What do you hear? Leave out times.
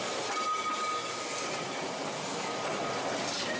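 Manx Electric Railway tram running along the track, heard from an open-sided crossbench car: a steady rattle of wheels on rail.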